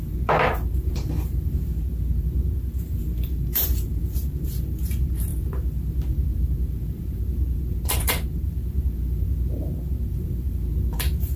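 Handling noise from a small glass bottle and its brush applicator being worked over a glass baking dish: a few sharp clicks and knocks, about half a second in, near four seconds and near eight seconds, over a steady low hum.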